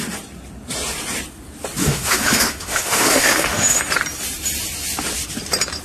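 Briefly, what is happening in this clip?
Green PPR plastic pipe fittings and a brass fitting being handled and set down on stone paving: irregular clinks and knocks.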